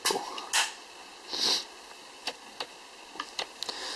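Small handling noises from jumper wires and alligator clips on a solderless breadboard: one sharp click a little under a second in, then a scatter of faint ticks. A brief breath or sniff comes about one and a half seconds in.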